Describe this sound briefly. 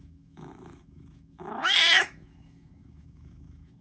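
Domestic cat purring steadily while being stroked and scratched under the chin, a sign of contentment.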